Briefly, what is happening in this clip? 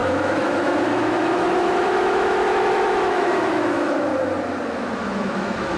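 2003 Nissan Patrol's 3.0-litre four-cylinder turbo-diesel run under full load on a chassis dyno, with its tyres spinning the rollers.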